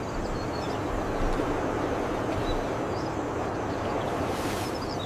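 Steady rushing ambient noise at an even level, with a few faint, short, high chirps.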